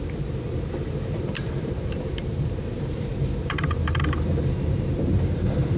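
Night Riviera sleeper train heard from inside the coach as it runs along the platform: a steady low rumble of wheels on the track, growing a little louder in the second half, with a few short clicks and rattles.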